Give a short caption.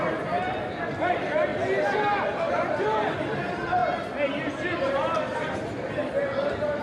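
Several voices talking and calling out at once, overlapping one another, with the echo of a large gym.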